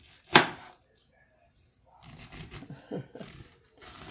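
Knife slicing through a raw green cabbage on a plastic cutting board: crisp crunching and cracking of the leaves. One sharp crack about half a second in, a pause, then a run of smaller crunching cuts.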